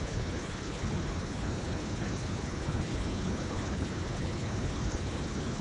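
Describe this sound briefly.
Water pouring over a low concrete weir into a pool: a steady, even rush of falling water.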